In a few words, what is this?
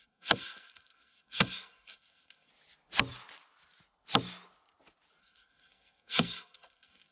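axe chopping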